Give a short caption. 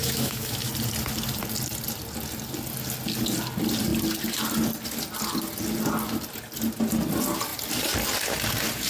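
Kitchen tap running a thin stream of water onto lettuce in a plastic colander in a stainless steel sink, with irregular splashing and the wet rustle of leaves being rubbed and turned under the water.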